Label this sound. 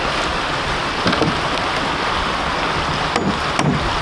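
hand saw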